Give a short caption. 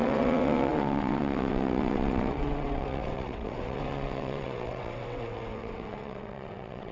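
Motorcycle engine running hard around a track, its pitch climbing under acceleration and falling away when braking for corners, several times over.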